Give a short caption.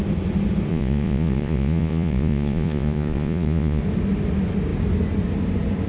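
A vehicle engine hums steadily.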